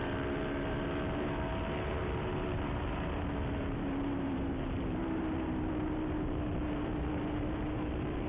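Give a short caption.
Yamaha YZF-R25 parallel-twin engine through an Akrapovič exhaust, heard on board while riding at speed with wind rush.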